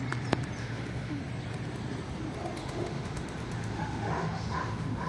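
A dog making small whining sounds, short faint pitched cries in the second half, over a steady outdoor background rush with a couple of light clicks near the start.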